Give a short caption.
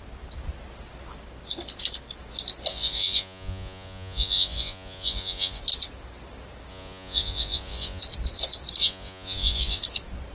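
Computer keyboard typing in quick runs of keystrokes with short pauses between, as numbers are keyed into spreadsheet cells.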